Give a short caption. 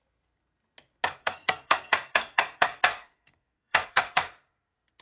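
Small hammer tapping a seal installer and the seal's rim to drive a new rear main crankshaft seal into a Cummins 6BT's aluminium seal housing.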